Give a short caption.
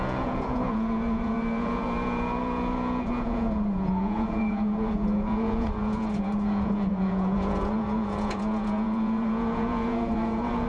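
Rally car engine heard from inside the stripped cabin, running hard at high revs. The pitch holds high.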